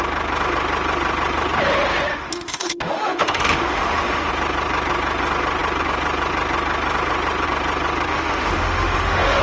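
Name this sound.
tractor engine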